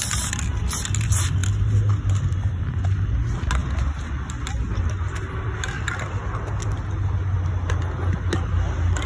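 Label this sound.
spray can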